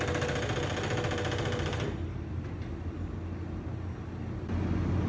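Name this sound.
backhoe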